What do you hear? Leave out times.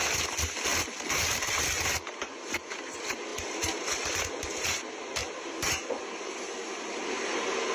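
Groceries being handled and stacked on wire pantry shelves: plastic packaging crinkling and rustling, with bottles and packs knocking and clicking against the shelves.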